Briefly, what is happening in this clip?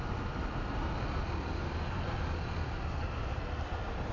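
Honda CG 150 Fan motorcycle's single-cylinder engine running while riding at speed, mixed with a steady rush of wind and tyre noise.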